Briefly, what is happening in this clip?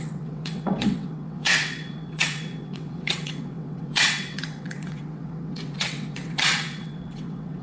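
Sharp clicks and snaps from a 6000-size spinning reel being worked by hand, its bail, handle and mechanism clicking over at irregular intervals.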